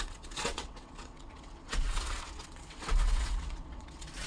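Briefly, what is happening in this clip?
Crinkling of plastic and foil as trading card packs and card sleeves are handled on a table, in several short bursts with quieter gaps between.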